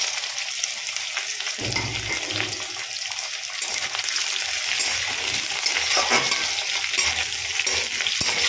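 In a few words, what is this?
frying food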